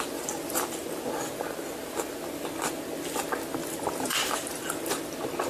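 Close-up chewing of a mouthful of rice and sautéed green mustard, eaten by hand: soft scattered mouth clicks and smacks, with one sharper click about four seconds in, over a faint steady hum.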